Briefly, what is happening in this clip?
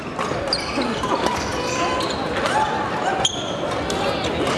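Badminton rallies in a busy, echoing sports hall: court shoes squeaking on the wooden floor, with sharp racket strokes on shuttlecocks and a steady background of many voices.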